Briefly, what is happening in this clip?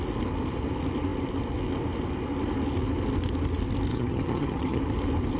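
Steady rumble of wind and road noise while riding a bicycle.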